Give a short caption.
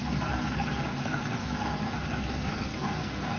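Bosch front-loading washing machine running a rinse cycle: a steady hum from the machine with water sloshing around the laundry in the turning drum.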